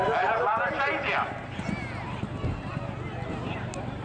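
A man's race commentary over the public address, ending about one and a half seconds in, then a quieter outdoor background with faint voices.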